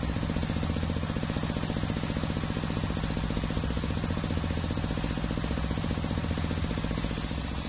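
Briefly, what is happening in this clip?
Homemade circular saw bench running steadily, its large blade and drive making a constant low hum with an even thumping underneath.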